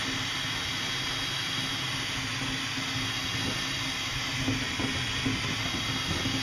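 DeWalt cordless drill running steadily at speed, spinning a tool inside the propeller-shaft tube to smooth the bore where the bearing will sit; a constant whine with a rasping hiss.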